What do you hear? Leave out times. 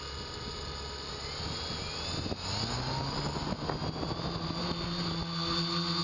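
BlueSkyRC Spider Quad quadcopter's motors and propellers, heard close up from a camera mounted on the craft.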